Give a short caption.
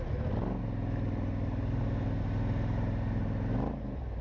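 Polaris Sportsman XP 1000 ATV's twin-cylinder engine running through its stock exhaust while riding a trail, the pitch rising and falling as the throttle is worked.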